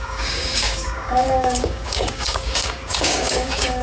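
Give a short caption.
Silicone spatula stirring a thick condensed-milk and chocolate mixture in a nonstick pan: faint, irregular clicks and scrapes of the spatula against the pan.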